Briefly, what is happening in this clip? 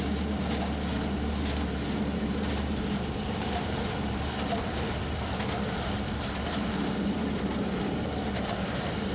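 A tractor engine running steadily under load, pulling a New Holland 273 small square baler that is picking up and baling a hay windrow.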